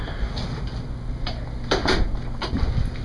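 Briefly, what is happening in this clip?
Footsteps and camera handling noise over a low, steady rumble as someone walks in through a doorway.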